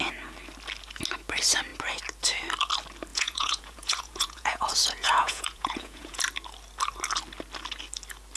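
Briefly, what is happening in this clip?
Close-miked chewing of gum, with wet mouth smacks and many quick, irregular clicks throughout.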